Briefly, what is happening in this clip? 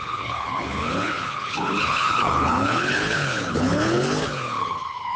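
A car spinning donuts: tyres screeching and the engine revving up and down again and again.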